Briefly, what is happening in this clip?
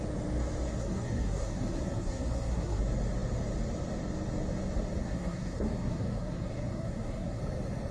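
Aerial fireworks shells bursting, heard from a distance as about ten sharp bangs at irregular intervals over a steady low rumble.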